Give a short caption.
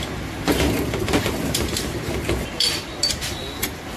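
Hand wrench on the connecting-rod nuts of a Hyundai Verna engine block: scattered sharp metal clicks and knocks as the nuts are tightened, over a steady low workshop rumble.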